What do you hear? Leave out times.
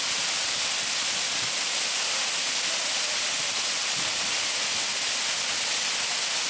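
Waterfall, several streams pouring over rock ledges into a pool: a steady, even rush of falling water.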